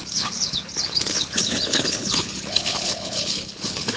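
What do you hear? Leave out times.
Two dogs play-fighting on grass and dry leaves.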